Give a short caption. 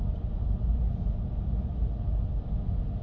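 Steady low rumble of a Chevrolet Bolt electric car driving on wet city streets in light rain, mostly tyre and road noise.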